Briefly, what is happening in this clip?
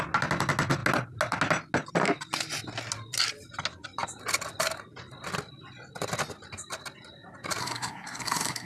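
Hammer tapping pine pieces into place.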